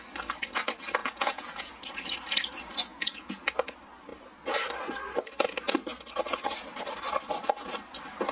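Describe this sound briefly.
Wet eating sounds from a bowl of milk tea poured over purple rice, glutinous rice balls and tapioca pearls: liquid sloshing, a spoon clicking in the bowl, and several louder slurps.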